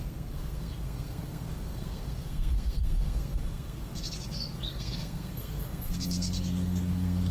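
Small birds chirping and trilling in woodland over a low rumble. There is a brief low thud about two and a half seconds in, and a steady low hum comes in about two-thirds of the way through.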